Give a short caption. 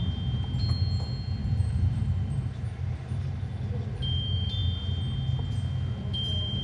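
Glockenspiel notes struck one at a time and left to ring, high and sustained.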